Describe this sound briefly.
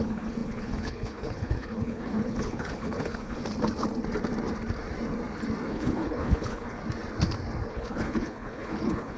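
Cannondale Moterra 2 electric mountain bike being ridden: steady tyre rolling noise and wind on the camera, with scattered clicks and rattles from the bike.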